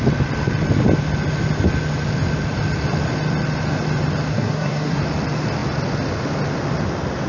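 A farm tractor's engine running steadily with a low hum, fading about six and a half seconds in, over a steady rush of wind and surf.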